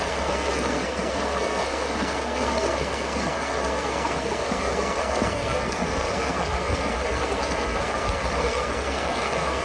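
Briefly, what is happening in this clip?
A shallow stream flowing over a stony bed, a steady rush and burble of water over rocks and riffles.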